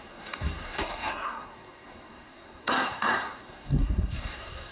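Metal pans and utensils clanking on a kitchen hob: sharp clinks that ring briefly, in pairs about a second in and about three seconds in, then a few low thuds.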